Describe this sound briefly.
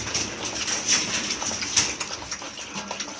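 A litter of young Belgian Malinois puppies lapping milk together from a shared steel pan: a busy, irregular patter of many small lapping and smacking clicks.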